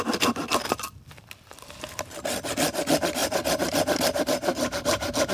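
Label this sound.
saw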